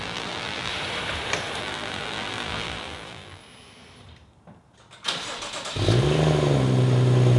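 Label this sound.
car engine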